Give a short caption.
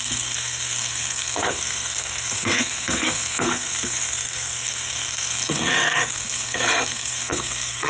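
Fish and masala sizzling in oil in a non-stick tray while a spatula spreads the masala, scraping the tray in about a dozen short strokes.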